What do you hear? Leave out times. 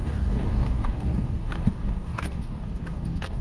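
Car interior road noise while driving: a steady low rumble from engine and tyres.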